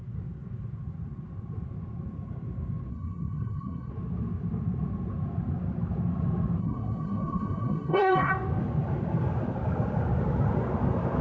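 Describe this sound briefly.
Freight train of open coal wagons hauled by a Newag Dragon 2 electric locomotive passing.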